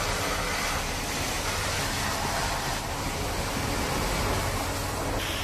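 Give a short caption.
High-pressure water jet blasting mud off a Cat 992K wheel loader, a steady rushing hiss over a low machine hum.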